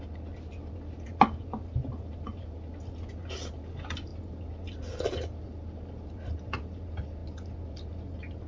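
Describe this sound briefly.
Eating sounds: a spoon tapping and scraping in a ceramic soup bowl, with chewing, in scattered soft clicks over a low steady hum.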